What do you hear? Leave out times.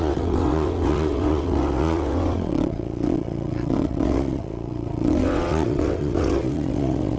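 Kawasaki KFX 450R quad's single-cylinder four-stroke engine revving up and down as it is ridden. The pitch climbs and drops again and again, easing off briefly a few times.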